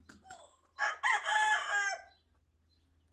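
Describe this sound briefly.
Gamecock roosters crowing.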